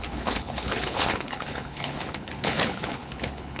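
White packing paper in a cardboard box rustling and crinkling as it is handled and pulled back, in irregular bursts. The louder rustles come about a second in and again near three seconds.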